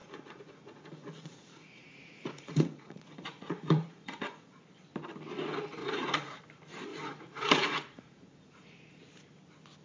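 Cat rolling and clawing inside a cardboard box: scattered scrapes, rustles and knocks on the cardboard, in bursts about two and a half, three and a half, five and a half and seven and a half seconds in, then quieter.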